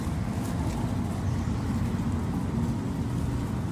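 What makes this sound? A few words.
ambience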